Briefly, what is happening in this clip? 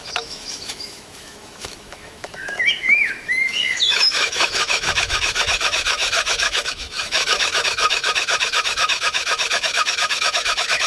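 Hand-drill friction fire: a wooden spindle twirled fast back and forth between the palms, its tip grinding in the hearth board's notch with a rapid, pulsing wood-on-wood rasp and squeak.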